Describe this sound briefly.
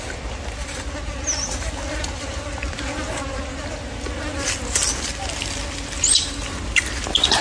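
A fly buzzing steadily close by.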